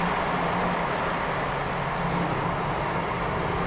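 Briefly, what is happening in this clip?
Steady, loud underground noise of a Montreal Metro station, a constant rumble with a low hum underneath, as heard in a pedestrian corridor.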